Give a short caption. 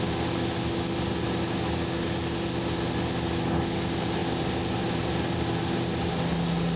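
Steady hum of spray-booth machinery under a constant hiss of air.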